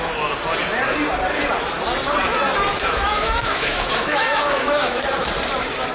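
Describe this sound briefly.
Boxing arena crowd: a continuous mass of overlapping voices and shouts. Several sharp smacks of gloved punches land at scattered moments.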